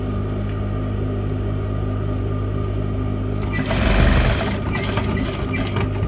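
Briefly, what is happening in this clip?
Sewing machine running steadily, stitching a long basting seam that tacks the overlay panel to the front of a garment.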